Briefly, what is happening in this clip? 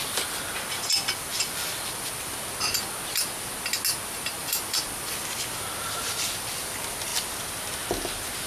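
Small steel nuts and washers clicking and clinking against each other and against the studs and fins of an aluminium cylinder head as they are handled and fitted.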